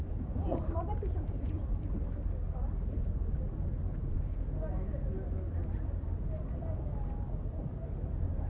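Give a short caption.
Scattered chatter of passers-by, with short bits of nearby talk, over a steady low rumble.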